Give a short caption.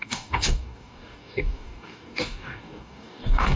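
Irregular clicks and knocks close to the microphone, with a low rumble under some of them: handling noise from the camera and phone being moved about.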